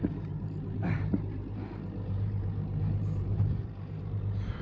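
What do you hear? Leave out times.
Boat engine running steadily at low revs, a constant low hum, with wind and water noise.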